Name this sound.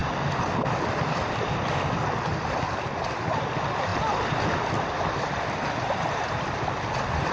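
wind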